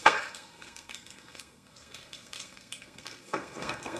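Handling noises from assembling a metal motorcycle stand: a sharp clank just after the start, then faint clicks and rustles of small parts, and a louder rustle near the end.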